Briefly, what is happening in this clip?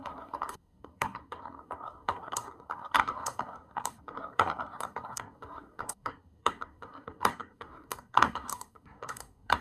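Marbles clicking one at a time as they are set onto a wooden wave-shaped slope.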